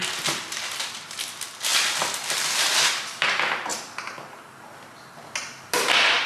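Hookah parts being handled and fitted together by hand: light taps and knocks, with several short hissy rustles.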